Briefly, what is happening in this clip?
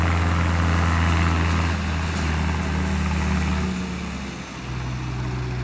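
Reform Mounty tractor's diesel engine running steadily under load while it drives a SIP Opticut disc mower through the grass.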